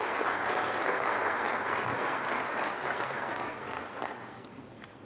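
Audience applauding in a hall, the clapping dying away about four and a half seconds in.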